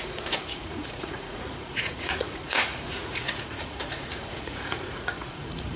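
Hands handling cosmetic packaging, a boxed eyeshadow palette: scattered light clicks, taps and rustles, with one sharp click about two and a half seconds in.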